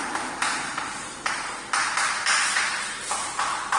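Chalk writing on a blackboard: a quick, irregular run of short chalk taps and strokes, a few each second, each fading fast.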